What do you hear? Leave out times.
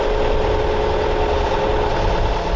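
Lifting crane's engine running steadily under load, with a steady whine from its winch as the strops take the strain of the sunken narrowboat.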